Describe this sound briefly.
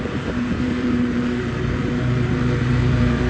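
Zero-turn riding mower engine running steadily at mowing speed, its blades cutting grass.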